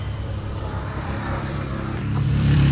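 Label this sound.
engine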